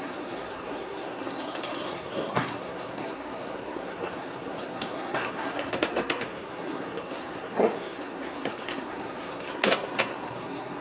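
Scattered plastic clicks and knocks from assembling an electric lawn mower's handle: the clamping knobs being screwed on and the power cord clipped into place. The loudest knocks come a little past the middle and near the end, over a steady background hiss.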